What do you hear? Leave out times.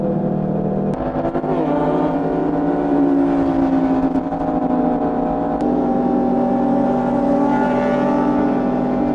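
Sport motorcycle engine heard from on board while riding, held at steady revs in long stretches, with its pitch changing abruptly several times.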